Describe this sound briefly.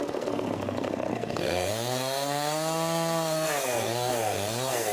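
Two-stroke chainsaw running, revved up and down again and again, with long stretches held at high speed.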